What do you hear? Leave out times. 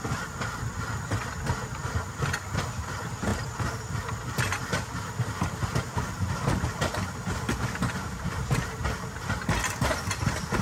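Rail bike's metal wheels rolling along steel rails: a steady rumble with frequent sharp, irregular clicks and clacks as the wheels run over the rails.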